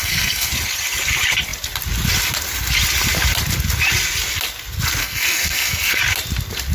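Footsteps squelching through slush and mud on an unpaved road, with a sharp click at each step about once a second, over a low rumble.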